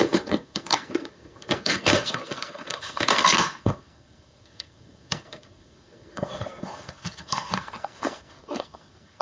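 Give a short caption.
Hard plastic VHS clamshell cases and cassettes being handled: several bursts of clattering, sharp clicks and scraping, with quiet gaps between.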